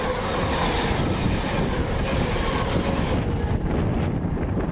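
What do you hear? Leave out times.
Virgin Trains Class 390 Pendolino electric train passing close at speed, a loud steady rumble of wheels on rail with a clickety-clack.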